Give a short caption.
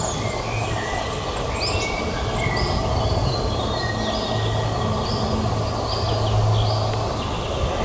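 Birds chirping and calling, faint and scattered, over a steady low background hum.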